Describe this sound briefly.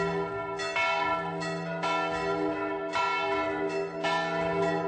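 The church's bronze bells, cast by the Pasqualini foundry in 1939, swinging and ringing together, heard close up from inside the bell chamber. The clappers strike in a steady stream of overlapping strokes, each leaving a long ringing tone.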